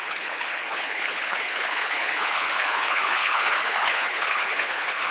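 Arena crowd applauding after a gymnastics floor routine, swelling about halfway through and easing toward the end.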